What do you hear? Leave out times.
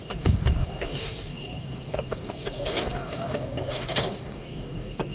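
Chickens clucking in short low calls, with scattered sharp clicks and rustles from the birds moving about.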